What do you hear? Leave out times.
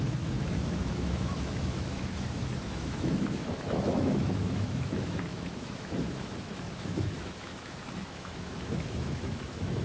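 Recorded rain falling steadily, with low rumbles swelling up several times.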